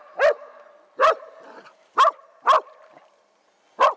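A small dog barking in six sharp, loud single barks at a radio-controlled model hydroplane it is playing with.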